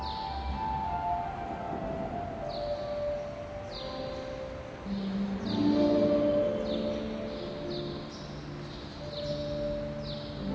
harp + bids in a church